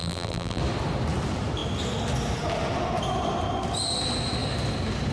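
A basketball bouncing on an indoor gym floor during play, with sneakers squeaking on the court in short high chirps near the start and again about one and a half, two and a half and three and a half seconds in. The sounds ring in a large hall.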